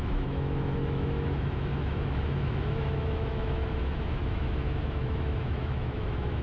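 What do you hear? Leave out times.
Porsche 996 Carrera 2 3.6's flat-six engine running under load, heard from inside the cabin over a steady rush of tyre and road noise.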